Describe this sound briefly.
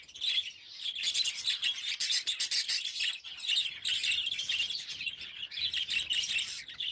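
A flock of budgerigars chattering and chirping without a break, many birds at once, with a few brief lulls.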